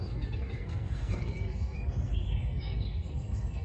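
Songbirds chirping and warbling, with many short high notes, over a steady low rumble.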